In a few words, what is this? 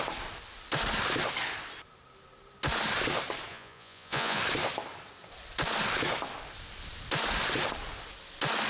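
rifle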